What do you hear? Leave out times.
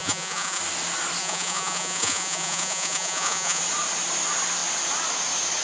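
Steady outdoor background.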